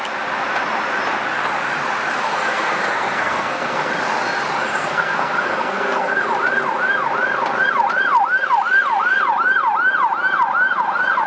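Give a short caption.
Emergency vehicle sirens over busy road traffic.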